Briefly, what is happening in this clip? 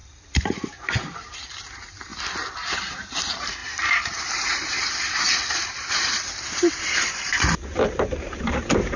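Camping gear being handled and unloaded from a pickup truck's bed: irregular knocks, thumps and rustling of bags and equipment.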